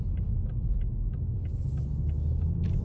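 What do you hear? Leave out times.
Toyota GR Supra driving: a steady low engine and road rumble.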